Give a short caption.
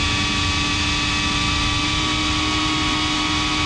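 Geprc Cinelog 35 cinewhoop's brushless motors and ducted propellers whining at a steady pitch in cruise.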